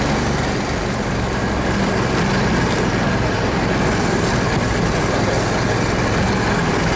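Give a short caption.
Motorized snow-towing unit (motor-dog) engine running steadily at travel speed, hauling sleds over a snowy forest track, with wind rushing over the microphone.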